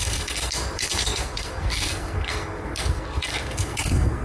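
Fishing rods being handled on a cloth: soft, irregular rustling and scraping, with a few light clicks, as the rods are shifted and slid against one another.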